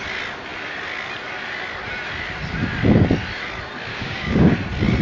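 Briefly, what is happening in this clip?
Wind gusting on the microphone in irregular low bursts.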